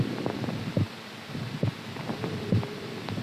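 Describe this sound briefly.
Amplified human heartbeat: steady, evenly spaced thumps at about seventy beats a minute.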